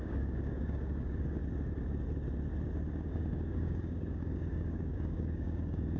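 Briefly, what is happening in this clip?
Harley-Davidson Sportster's V-twin engine running steadily while being ridden.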